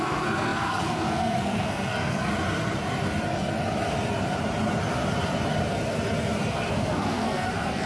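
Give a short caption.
Steady roar of a propane burner under a large crawfish boil pot at a rolling boil.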